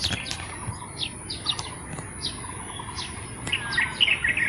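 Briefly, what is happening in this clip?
Small birds chirping and calling in short, repeated phrases over a steady, high-pitched insect drone.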